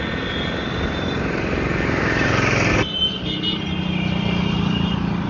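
Heavy Ashok Leyland dump truck's diesel engine idling steadily, growing louder as it nears until an abrupt change about two and a half seconds in, after which a lower, even hum carries on.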